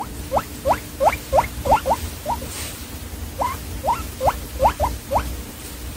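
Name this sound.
guinea pig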